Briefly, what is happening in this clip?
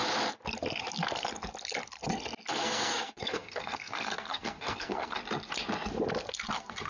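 Close-miked eating of jjajang (black bean sauce) noodles and rice: dense, irregular wet chewing and mouth clicks.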